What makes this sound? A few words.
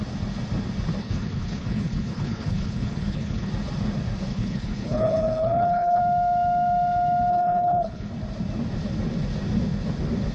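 steam whistle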